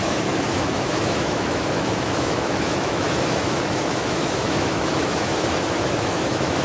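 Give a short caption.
Water rushing steadily over a small rocky waterfall and down a stream cascade.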